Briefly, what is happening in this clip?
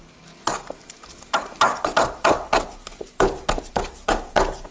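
Soft, oiled yeast dough being kneaded by hand in a stainless steel bowl.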